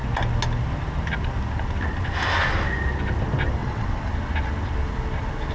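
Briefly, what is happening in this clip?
Small sharp clicks and a brief scrape as bolts are fitted by hand to a differential cover, over a low steady hum.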